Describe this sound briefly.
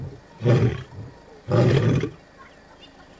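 Male lion roaring.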